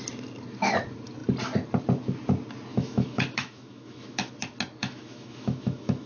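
Irregular run of short knocks and clicks, some in quick clusters, as a small plastic toothbrush is handled and rinsed at a bathroom sink.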